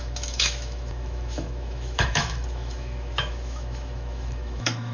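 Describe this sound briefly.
Garlic being handled and cut on a wooden cutting board: scattered taps and clicks.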